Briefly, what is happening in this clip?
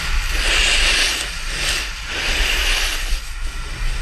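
Wind buffeting an action camera's microphone over a low rumble, as a snowboard carves through powder snow; the board's edge hisses through the snow in repeated surges with each turn.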